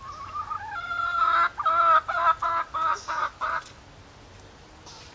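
A hen calling: a drawn-out, wavering call that grows louder, then breaks into a quick run of short, loud clucks that stops about three and a half seconds in.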